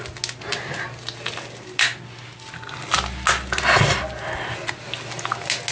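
Hands handling a bath bomb and its wrapping: faint, scattered crinkles and clicks, a little busier around the middle.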